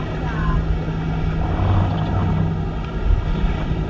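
Steady outdoor background noise with a low rumble and faint voices, cutting in abruptly a moment in.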